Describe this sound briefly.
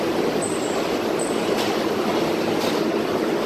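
R188 subway trains standing at the platform with doors open, giving off a steady hum and rushing noise from their on-board equipment.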